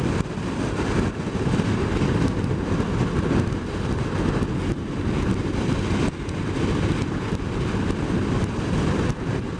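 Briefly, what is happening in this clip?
BMW R1200 R's boxer-twin engine running at a steady cruise, mixed with wind rushing over the microphone.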